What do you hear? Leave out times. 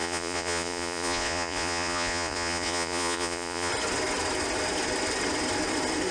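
Bathroom sink faucet left running, a steady even rush of water, with a few faint clicks.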